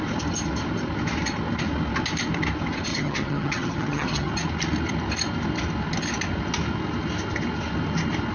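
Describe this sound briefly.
Steady machinery hum, with frequent light, irregular clicks and clinks of a wrench working the bolts of a plastic pipe flange.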